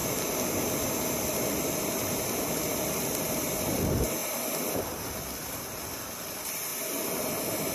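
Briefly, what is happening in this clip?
DC TIG arc welding stainless steel on an Everlast Hurricane 220 MTS-C, a steady hiss with a faint steady tone.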